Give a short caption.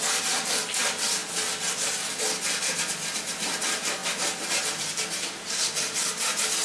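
A baking tray being greased with oil, rubbed over in quick repeated back-and-forth strokes that make a steady scraping sound.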